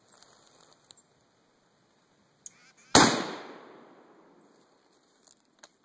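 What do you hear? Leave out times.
A single shot from a Mosin-Nagant 91/30 rifle in 7.62x54R.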